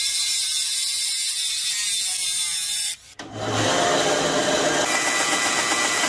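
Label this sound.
rotary tool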